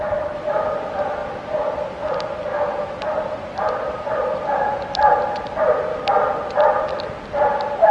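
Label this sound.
dog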